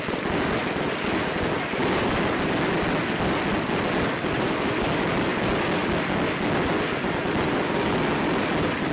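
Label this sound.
fireworks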